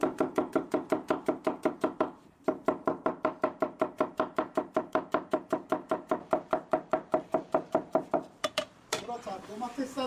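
Knife slicing an onion on a wooden chopping board: a fast, even run of chops, about six a second. The chopping pauses briefly about two and a half seconds in, then resumes and stops near the end.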